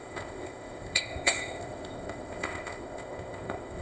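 Cutlery clinking against a plate and a plastic food container as food is served: two sharp clicks a little after a second in, and a fainter one near the end.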